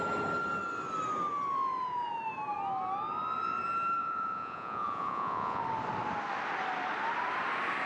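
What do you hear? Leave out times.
Police car sirens wailing.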